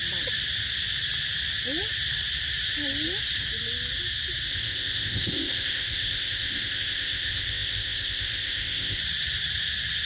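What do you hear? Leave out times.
A loud, steady insect chorus: a dense, high-pitched drone that carries on without a break.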